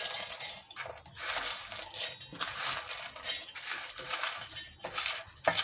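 Brittle sun-dried tomato pieces clattering and clinking against steel, coming in irregular rattles with short pauses, as the dry pieces are handled in steel dishes and a mixer-grinder jar.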